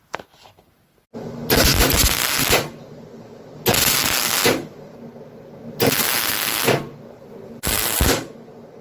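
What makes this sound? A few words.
welder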